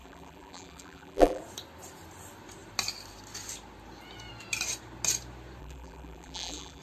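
Metal spoons clinking and scraping against stainless steel plates of noodles, in scattered strikes with one sharp clink about one and a half seconds in. A faint high gliding call comes around the middle.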